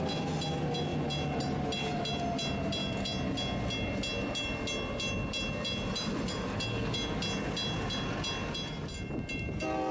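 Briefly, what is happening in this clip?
Diesel locomotive horn on an EMD GP38-2 sounding for a grade crossing.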